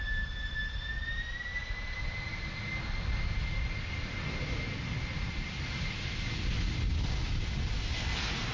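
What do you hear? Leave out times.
Boeing 767-300 jet engines at takeoff thrust during the takeoff roll and lift-off.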